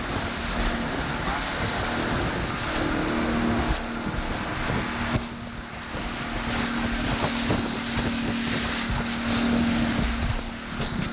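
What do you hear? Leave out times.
Fishing boat's engines droning steadily at cruising speed, with wind buffeting the microphone and the wake rushing past the hull.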